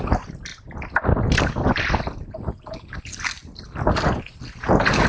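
Sea water sloshing and splashing around a small boat in irregular surges, with wind rumbling on the microphone.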